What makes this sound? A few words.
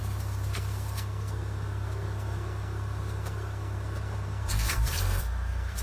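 car engine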